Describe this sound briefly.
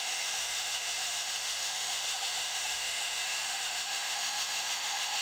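Small electric motor and gear train of a model crawler tractor running steadily as the tracks turn, a continuous whir with the chipboard track plates clattering.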